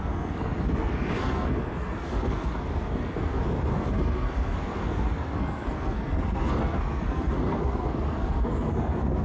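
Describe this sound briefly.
Wind buffeting the microphone and road noise in an open-top convertible at driving speed, a steady rumbling rush.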